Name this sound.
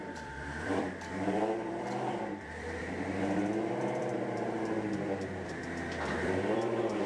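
car engine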